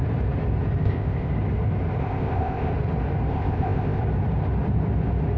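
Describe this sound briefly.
Hyundai Rotem driverless metro train running on elevated track.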